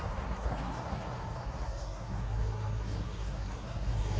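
Low, steady rumble of a motor vehicle's engine, with a low hum that grows louder near the end.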